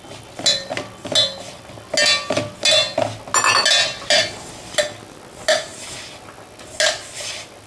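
Flour and water being mixed by hand into a stiff dough in a stainless steel pot: about a dozen irregular metallic clinks and knocks against the pot, each ringing briefly.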